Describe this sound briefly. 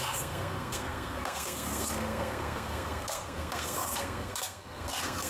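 Metal spoon stirring and scraping thick chocolate and peanut butter fudge mixture around a stainless steel pan, with irregular clinks and scrapes of the spoon against the pan over a steady low background noise.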